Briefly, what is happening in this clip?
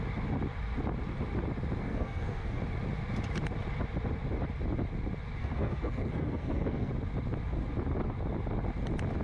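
Steady wind noise buffeting an action camera's microphone on a road bike riding at about 20 to 27 mph, a dense low rumble with no pauses.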